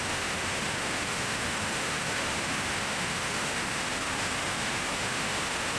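Waterfall pouring over a rock face into a pool, heard close by as a steady, even rush of falling water.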